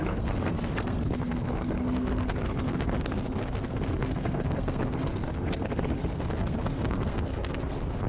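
Pioner plastic boat planing under engine power: a steady motor drone under heavy wind noise on the microphone and the rush of water along the hull.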